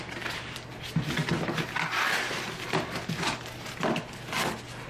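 Cardboard shipping box being opened and handled: flaps pulled back and the box shifted, giving a string of short knocks and rustles with a longer scrape about two seconds in.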